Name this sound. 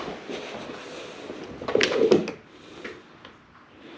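objects on countertop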